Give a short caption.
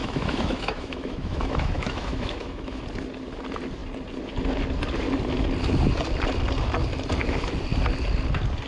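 Dartmoor Primal mountain bike ridden down a dirt singletrack: tyres rolling over the ground with the chain and frame rattling over roots and bumps, under a steady low hum.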